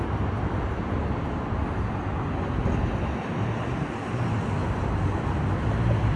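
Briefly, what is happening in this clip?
City street traffic.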